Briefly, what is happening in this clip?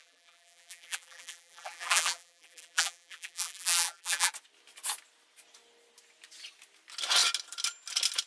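Irregular metallic clinks, clatters and rubbing as welding gear is handled and stowed on its cart.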